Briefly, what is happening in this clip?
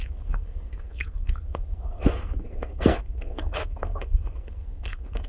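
Close-miked eating of a chocolate-coated cake dessert.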